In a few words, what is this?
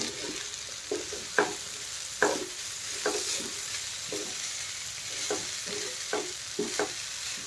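stirring food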